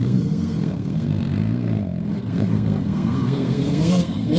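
Several motocross dirt-bike engines revving up and down on the track, overlapping, with one revving sharply higher and louder near the end.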